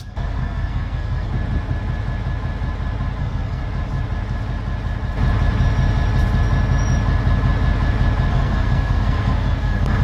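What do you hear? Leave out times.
Standing diesel locomotives idling with a steady low rumble and a faint whine.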